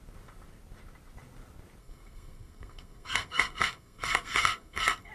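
Airsoft rifle firing a quick string of about six short single shots, starting about three seconds in, inside a small wooden hut.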